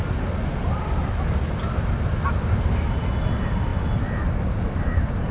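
Outdoor lakeside ambience: an insect chirping in a steady high-pitched rhythm, about two to three chirps a second, over a constant low rumble, with a few faint bird calls.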